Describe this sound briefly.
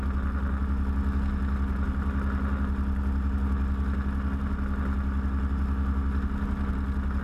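Powered parachute's engine and propeller running steadily in level flight, heard close up from the cart.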